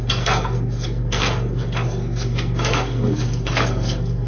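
Light, irregular clicks and taps as Club crackers are set down one by one on a wire baking rack over a foil-lined sheet pan, over a steady low hum.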